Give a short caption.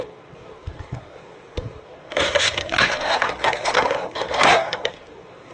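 Unboxing a Funko Pop vinyl figure: cardboard box and clear plastic packaging handled.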